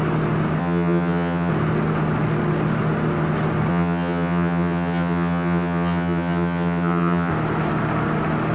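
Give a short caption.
Sawmill machinery running with a steady low hum.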